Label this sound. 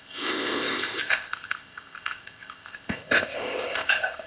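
cockatiel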